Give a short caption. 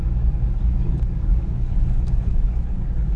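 A car's engine and tyres on a wet road, heard from inside the cabin as a steady low rumble, with a few faint ticks scattered through it.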